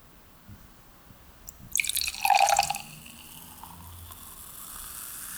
Sound effects > Objects / House appliances
Serving Champagne on Glass 2
Serving a full bottle of champagne in a glass. Can clearly make out the initial "gloob gloob" and afterwards the "fizz" of the bubbles.
Gastronomy, Champagne, Fizz, Serving